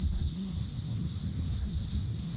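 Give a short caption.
Chorus of cicadas: a steady, unbroken high-pitched drone, with a low rumble underneath.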